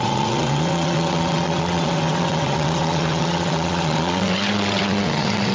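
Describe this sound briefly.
Drag-racing pickup truck engines running loud at the strip.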